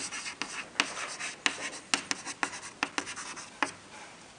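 Chalk writing on a chalkboard: a quick run of sharp taps and short scratches as a word is chalked, stopping about a second before the end.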